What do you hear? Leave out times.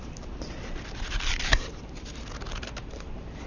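Paperback book handled close to the microphone: pages and cover rustling and scratching, with a few sharper crackles.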